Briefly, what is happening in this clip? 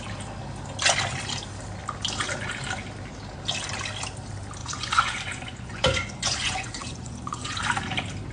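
Water poured cup by cup into a pot of fried rice and chicken, splashing in a series of separate pours with short pauses between them.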